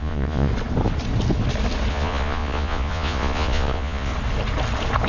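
Wind buffeting the microphone: a loud, gusty low rumble with scattered crackles.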